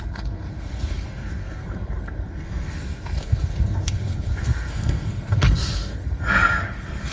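Steady low rumble inside a car, with small clicks and handling noises. There is a thump just before five and a half seconds in and a short rushing sound soon after.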